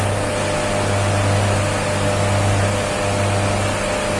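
Steady low electrical hum with a faint higher tone, over an even hiss of background noise.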